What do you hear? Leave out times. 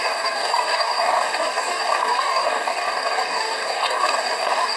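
Joemars TR100 EDM tap burner arcing under water as its electrode burns a hole down the centre of a broken 1/4-20 tap: a steady crackling sizzle with thin high tones over it, mixed with the flushing water.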